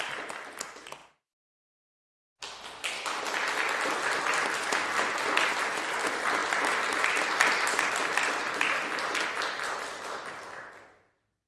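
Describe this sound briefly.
Crowd applauding: two separate applause recordings.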